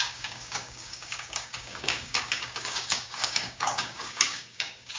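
A small folded paper note being unfolded by hand: a run of irregular crinkles and light clicks.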